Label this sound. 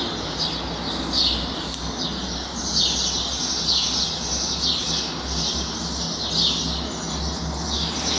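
birds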